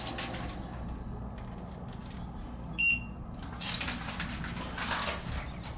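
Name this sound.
jangling and beep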